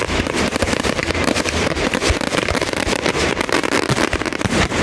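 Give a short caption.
Fireworks display: a dense, continuous crackle and popping of aerial shells and crackling stars bursting one after another.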